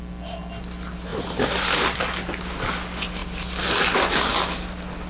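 Parachute canopy fabric and shroud lines rustling as they are handled, in two swells: one about one and a half seconds in and a longer one about four seconds in.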